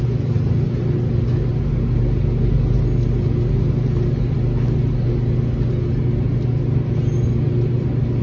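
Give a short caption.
A steady low mechanical hum holding a few steady low tones, with a handful of faint clicks over it.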